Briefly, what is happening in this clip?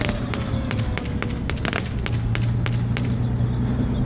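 Gunfire in a mock battle, most likely blank rounds.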